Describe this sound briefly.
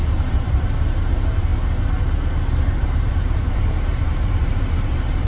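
Steady low rumble of a car's engine and road noise heard from inside the cabin through a phone microphone.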